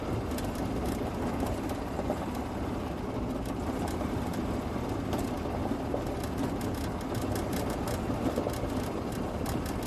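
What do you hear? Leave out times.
Yamaha golf cart driving along at steady speed: continuous drivetrain and tyre noise, with frequent small clicks and crackles throughout.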